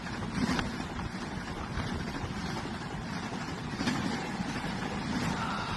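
Shatabdi Express coaches passing close at high speed without stopping: a steady rush of wheels on rail and wind, swelling louder a few times as the coaches go by.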